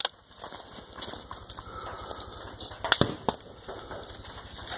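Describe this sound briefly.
Scattered clicks, knocks and rustles from a scoped bolt-action rifle and gear being handled against a wooden barricade as the shooter settles into a firing position.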